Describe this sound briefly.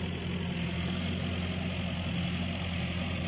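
Excavator's diesel engine running steadily with a low, even hum.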